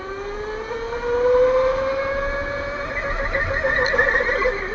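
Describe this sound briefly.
Electric go-kart motor whining, its pitch rising and falling again and again as the kart speeds up and slows down around the track. A few sharp knocks.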